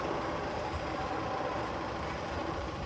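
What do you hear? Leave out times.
Steel roller coaster's chain lift running steadily as a loaded train is hauled up the tall lift hill, a continuous mechanical rumble and clatter with a faint steady whine in it.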